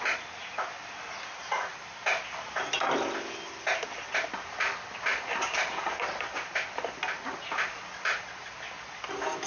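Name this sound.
soldering work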